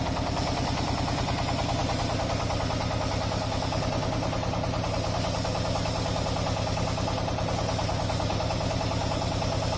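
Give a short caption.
15.2 kW diesel engine of a QT4-30 hydraulic block machine running steadily, driving the machine's hydraulic pump.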